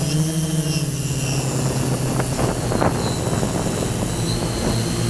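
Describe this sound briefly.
Quadcopter drone's electric motors and propellers whining loudly close to the microphone, the pitch wavering as the drone manoeuvres.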